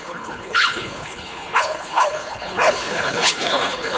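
A dog barking, about five short, high-pitched barks spread over about three seconds, over crowd chatter.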